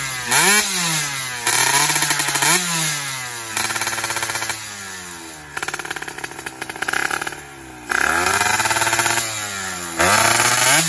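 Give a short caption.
Yamaha F1ZR two-stroke single-cylinder engine, freshly rebuilt with an RXS piston, running through an underbone expansion-chamber exhaust with a carbon silencer while it is run in. The throttle is blipped over and over.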